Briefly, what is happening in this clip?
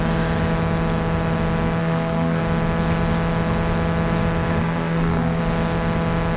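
Steady electrical hum made of several level tones, with a few brief faint clicks.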